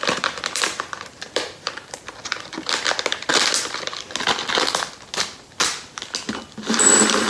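A small packet of sugar sprinkles crinkling and crackling as it is handled and torn open by hand, in many short rustles, with a longer continuous tearing rustle near the end.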